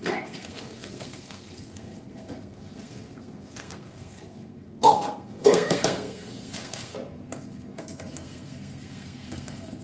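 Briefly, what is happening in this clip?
A steel spoon clinking and scraping against an aluminium pressure cooker while ingredients are added to the liquid inside, with short wet splashes and rustles.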